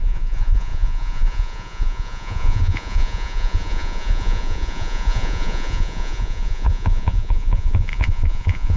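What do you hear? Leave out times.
Sea waves washing and breaking against the rocks, with wind gusting on the microphone.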